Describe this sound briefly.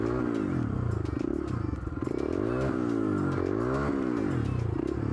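Small single-cylinder four-stroke dirt bike engine on a trail, the throttle blipped on and off so the revs rise and fall over and over.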